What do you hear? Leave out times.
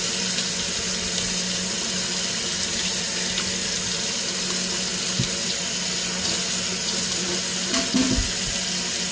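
Kitchen faucet running steadily into a stainless steel sink.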